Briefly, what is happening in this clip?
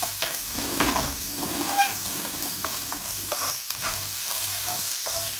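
Chopped green beans and onion sizzling in oil in a non-stick pan while being stirred with a wooden spatula.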